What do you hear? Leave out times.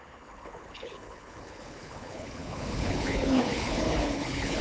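A Southern passenger train approaching and running through the platform at speed without stopping.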